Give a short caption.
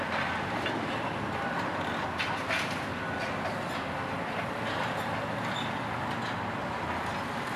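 Diesel engines of demolition excavators, a high-reach machine among them, running steadily. Over them, concrete and rubble crunch and clatter as the machines break and drop debris.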